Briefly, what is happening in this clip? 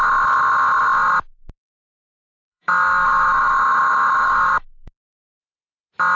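Emergency Alert System tones.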